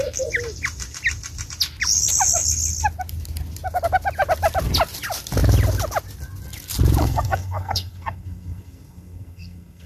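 Wild birds calling around a seed feeder: scattered high chirps and short call notes, with a quick run of short repeated notes about four seconds in. A couple of low thumps come in the middle, and the calls thin out near the end.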